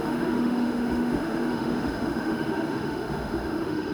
Soundscapes > Urban
voice 19-11-2025 1 tram
Tram, Rattikka, TramInTampere